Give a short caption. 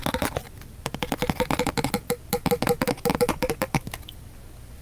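Close-miked ASMR trigger sounds.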